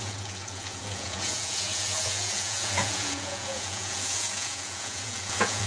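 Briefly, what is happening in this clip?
Onions and spice paste sizzling in hot oil in a non-stick kadai, stirred with a spoon, with sharp spoon clicks against the pan.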